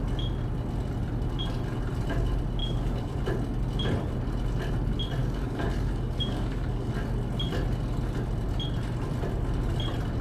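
Metronome beeping at 50 beats per minute, one short high beep about every 1.2 seconds, setting the pedalling cadence for a cycle ergometer test. A steady low hum runs underneath.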